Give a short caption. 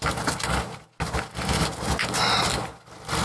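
Plastic pry tool scraping and rubbing under a glued-in MacBook Pro battery cell as it is worked through adhesive softened with acetone; irregular scrapes with a few sharp clicks.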